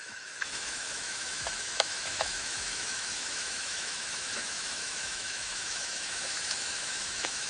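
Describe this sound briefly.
Ground-beef patties sizzling in hot oil in a black pan.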